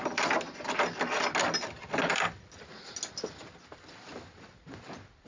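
Light clicks and metallic jingling, like small metal objects being handled: dense for the first two and a half seconds, then sparse and fainter.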